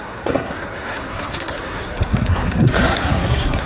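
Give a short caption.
Footsteps over rubble and gravel, with scattered short clicks and scuffs.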